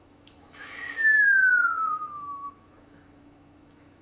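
A person whistling one long note that slides down in pitch, lasting about two seconds.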